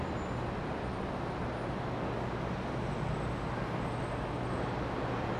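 Steady city traffic noise: an even, low rumble of distant road traffic.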